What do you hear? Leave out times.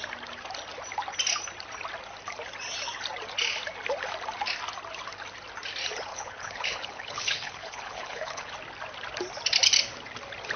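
Female pelatuk sampit woodpecker calling.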